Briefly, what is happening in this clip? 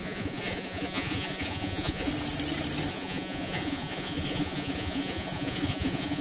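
Tapioca pearl-making machine running with a steady motor hum and frequent light mechanical clicks, while water pours from its cutter outlet and splashes into a steel tank.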